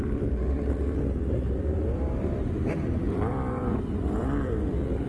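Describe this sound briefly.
Sport motorcycle engines running and revving, the pitch wavering up and down.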